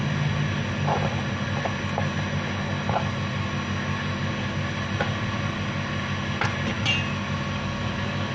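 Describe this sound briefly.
Light taps and clicks of pieces of rice noodle sheet and a knife set down on a plastic cutting board and a plate, a handful of them.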